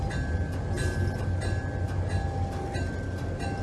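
GE U25B diesel locomotive moving slowly with its bell ringing, about one stroke every two-thirds of a second, over the steady drone of the running diesel engine. The wheel flanges squeal on the rails in a steady high tone that breaks off briefly about three seconds in.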